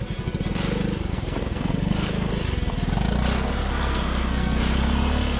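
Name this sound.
scooter engine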